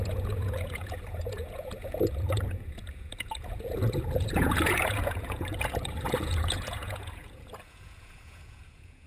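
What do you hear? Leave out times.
Muffled underwater water noise heard through a camera's waterproof housing held just below the sea surface: a low rumble with scattered small clicks and sloshing.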